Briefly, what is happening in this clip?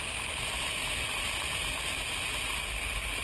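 Cessna 180 floatplane's engine and propeller running steadily at a loud, even drone.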